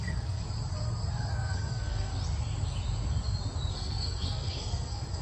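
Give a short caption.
Steady outdoor chorus of crickets and other insects, a continuous shrill high buzz, over a low rumble. A few short high chirps come and go.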